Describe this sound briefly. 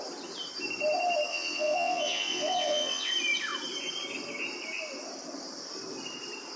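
Rural evening nature ambience: a steady high chorus of crickets and other insects.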